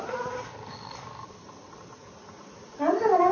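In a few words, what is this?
monkey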